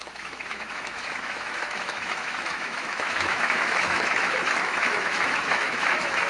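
Large crowd applauding, building up over the first few seconds and then holding steady.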